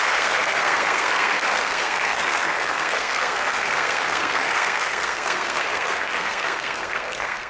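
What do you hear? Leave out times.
Audience applauding.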